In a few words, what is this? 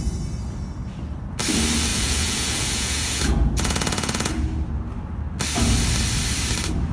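pneumatic actuator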